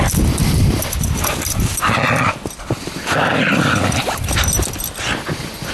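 Siberian husky playing in snow, giving two short play growls about one and a half and three seconds in, among the crunch and scuffle of paws in snow.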